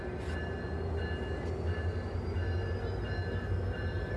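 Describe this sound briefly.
Metrolink MP36 diesel locomotive and its train approaching, the low engine rumble growing slowly louder.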